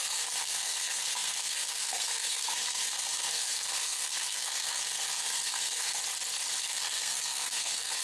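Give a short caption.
Coated chicken breast pieces frying in hot oil in a pan: a steady sizzling crackle.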